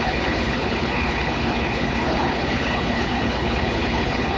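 Diesel engine of a CC 300 locomotive idling close by, a steady running sound with a constant high whine over it.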